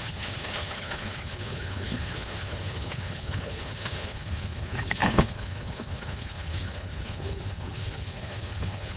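Steady high-pitched chorus of insects, with a short crackle about four and a half seconds in.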